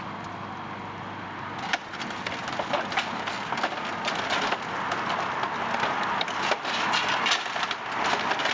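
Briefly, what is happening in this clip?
A wood-frame building being torn apart by a demolition machine's bucket, over the steady noise of the machine.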